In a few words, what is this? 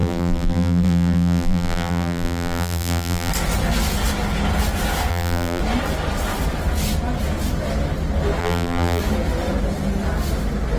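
ambient noise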